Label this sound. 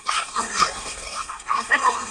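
children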